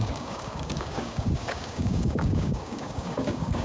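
Irregular footsteps and soft thumps on loose dirt, bunched together around the middle.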